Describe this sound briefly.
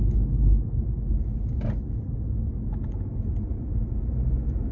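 Steady low rumble of a car's engine and tyres heard from inside the cabin while driving slowly, with a couple of faint brief ticks.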